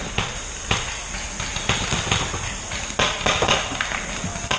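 Paintball markers firing: scattered single pops, then a quick burst of five or six shots near the end.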